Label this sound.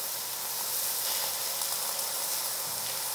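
sizzling mushrooms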